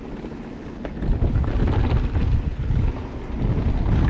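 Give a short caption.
Wind buffeting the camera microphone on a fast mountain-bike descent, mixed with knobby tyres rolling over a dirt trail and the bike's rattle.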